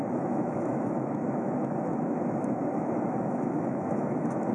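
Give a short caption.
Steady in-flight cabin noise of a Boeing 747-400 heard from a window seat over the wing: the even roar of the Rolls-Royce RB211 turbofans and rushing air.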